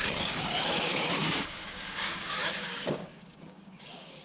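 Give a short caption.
Arrma Talion 6S brushless RC truggy driving across muddy ground.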